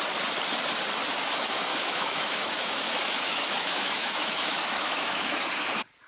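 Shallow creek water flowing over a sloping rock ledge in a small cascade: a steady, even rush of water that cuts off suddenly near the end.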